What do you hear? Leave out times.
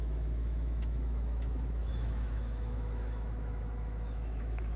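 Tata Hitachi 120 hydraulic excavator's diesel engine running under load, heard from inside the cab: a steady low drone with thin whining tones that come and go as the boom digs and swings. A scattering of short knocks and rattles sounds over it.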